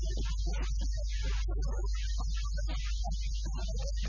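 Steady low electrical mains hum, the loudest thing heard, running under a man's continuous speech in Arabic.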